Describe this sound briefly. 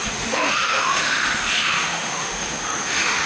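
Long-tailed macaques giving a series of short, harsh calls, one after another.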